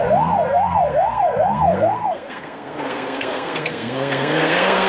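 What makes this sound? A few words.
rally car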